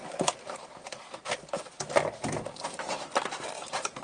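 Handling noise of a red plastic tray being worked out of a cardboard box: irregular scraping, rustling and small clicks of plastic against cardboard.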